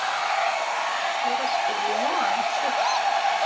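Handheld hair dryer blowing steadily, with a constant whine from its motor. From about one and a half seconds in, short high rising-and-falling whines sound over it.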